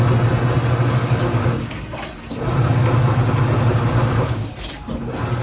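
Sharp ES-FA650P top-load washing machine working a load in water: a low motor hum comes in stretches of about two seconds with short pauses between them, over a steady swish of water in the tub.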